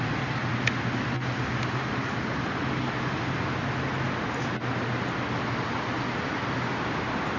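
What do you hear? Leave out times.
Road traffic noise: a steady rushing with a vehicle engine's low hum that slowly rises and falls, and a few faint clicks.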